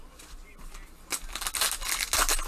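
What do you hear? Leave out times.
Foil wrapper of a trading-card pack crinkling and tearing as gloved hands open it.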